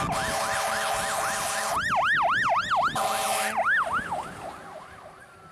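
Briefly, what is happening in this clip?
Pierce fire engine responding with its siren.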